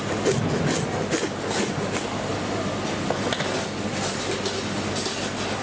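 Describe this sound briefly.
Irregular light knocks and clicks of butchery at a meat stall, knife and tools striking a cutting block, over steady street-market background noise.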